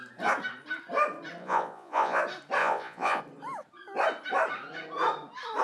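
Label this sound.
puppy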